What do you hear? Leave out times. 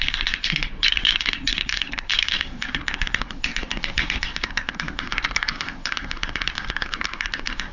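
Fast two-handed typing on an Extreme75 mechanical keyboard with KTT Strawberry linear switches and GMK doubleshot ABS keycaps: a dense, quick run of keystrokes broken by a few short pauses. It has the sound of a PE-foam-modded board.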